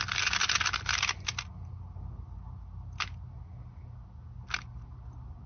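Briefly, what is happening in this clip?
Stickerless 3x3 speed cube being turned by hand.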